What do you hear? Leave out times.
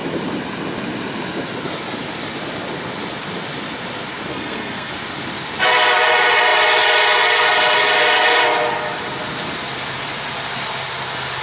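Norfolk Southern diesel locomotive approaching with its engine running, sounding a chord horn in the grade-crossing pattern: long, long, short, long.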